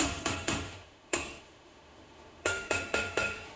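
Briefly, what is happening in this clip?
Hand-held immersion blender running steadily in a stainless steel pot, a constant motor whine.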